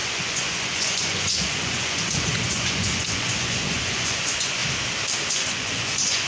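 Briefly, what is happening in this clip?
Steady rain falling on a wet concrete yard and into a brim-full plastic water barrel, with many small drop ticks.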